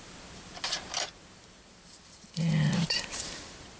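Fiskars craft scissors picked up and handled against a paper card: a short rustle and a sharp click about a second in, then more handling noise a little past halfway.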